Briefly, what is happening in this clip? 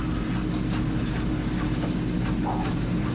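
Bacon frying gently in a pan over low heat: a steady sizzle under a constant hum.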